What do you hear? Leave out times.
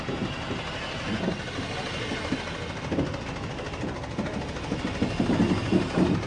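Steam tank locomotive moving off slowly at close range.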